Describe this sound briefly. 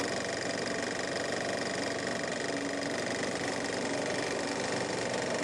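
Century 35mm film projector running, a steady mechanical clatter of its intermittent and film drive.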